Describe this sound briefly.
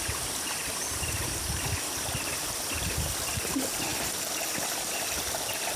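Spring water running and trickling steadily.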